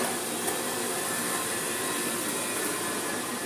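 Automatic car wash equipment running: a loud, steady rushing noise of machinery and water spray with no breaks.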